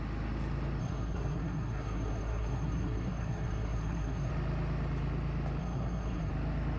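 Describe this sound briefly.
A John Deere 8110 tractor's diesel engine runs steadily under load while backing up a pair of gravity wagons.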